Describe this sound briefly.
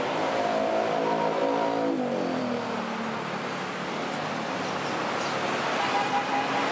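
Busy road traffic passing.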